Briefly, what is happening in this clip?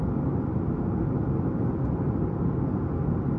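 Steady cabin drone of a Boeing 737-9 MAX climbing after takeoff: its CFM LEAP-1B engines at climb power and the rush of air past the fuselage, heard inside the cabin, with a faint steady hum beneath.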